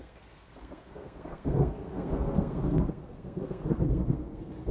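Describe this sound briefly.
A long peal of thunder over steady rain.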